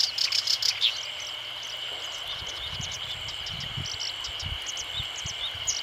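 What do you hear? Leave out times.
Black-browed reed warbler singing: rapid runs of short, varied high notes delivered in bursts.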